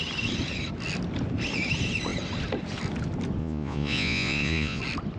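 Fishing reel whirring in three short spurts as a small striped bass is reeled in, over a steady low rumble of wind on the microphone and water around the kayak.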